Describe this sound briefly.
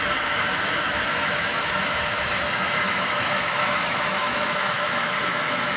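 A 'Kaluga' (TGK2) diesel shunting locomotive engine running steadily, with an even hiss over it.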